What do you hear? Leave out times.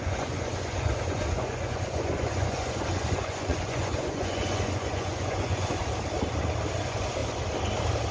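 A boat's engine runs steadily as the boat moves along the river, a constant low hum under wind and water noise.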